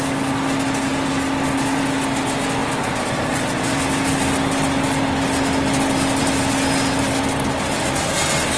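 Belt-type nut roasting machine running: a steady mechanical hum with one strong low tone over motor and fan noise, unchanging throughout.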